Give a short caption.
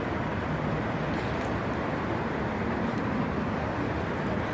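Steady rumble of city traffic: an even, unbroken noise with no distinct events standing out.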